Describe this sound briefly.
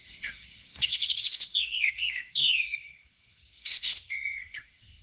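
Olive-winged bulbul (kapas tembak) calling.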